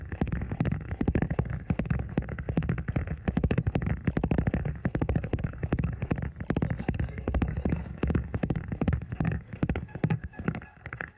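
Jogging footfalls thudding on a treadmill belt in a quick, even rhythm of about three steps a second, over the steady running of the treadmill. The steps thin out near the end.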